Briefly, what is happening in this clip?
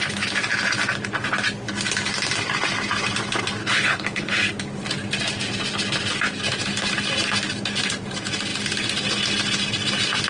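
Scrubbing a tackle box tray by hand to clean off rust and grime.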